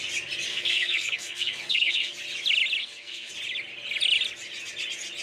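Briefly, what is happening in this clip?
Budgerigars chirping and warbling in rapid, continuous chatter.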